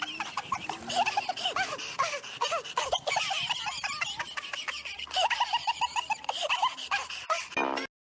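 Hearty, high-pitched laughter in long runs of quick repeated 'ha-ha' syllables over a steady hiss; it cuts off abruptly near the end.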